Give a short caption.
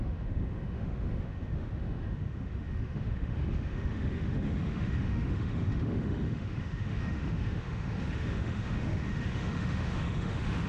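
Southwest Boeing 737 twin jet engines at takeoff thrust during the takeoff roll.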